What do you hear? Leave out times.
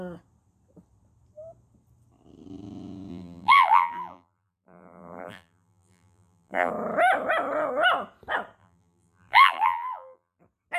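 Two small dogs, a Chihuahua and a schnauzer-type dog, trading growly grumbles and short high barks back and forth.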